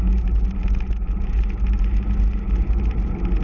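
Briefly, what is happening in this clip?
Heavy wind buffeting on the microphone of a handlebar-mounted camera on a mountain bike descending fast, with the rush of all-terrain tyres on asphalt.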